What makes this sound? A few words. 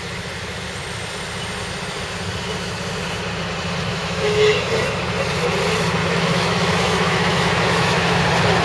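diesel railcar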